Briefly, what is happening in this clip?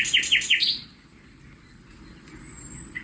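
A songbird singing.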